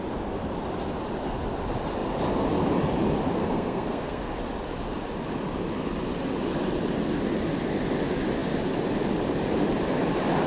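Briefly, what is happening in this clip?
Surf washing onto the beach.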